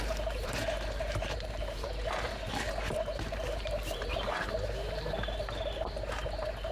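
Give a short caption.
River stones being knocked and pressed into wet cement mortar by hand, giving scattered sharp stone-on-stone clicks.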